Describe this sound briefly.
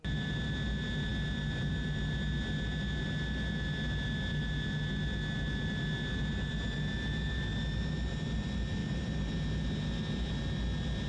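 Jet airliner engines heard from inside the cabin over the wing: a steady deep rumble under a high whine.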